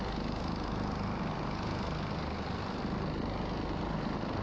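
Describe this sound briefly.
Rescue helicopter's rotor and turbine running steadily, a continuous loud drone with a low, even beat.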